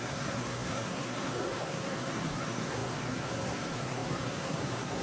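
OKK VP600 five-axis vertical machining center running, its spindle head moving up and down: a steady mechanical hum with a few steady high tones.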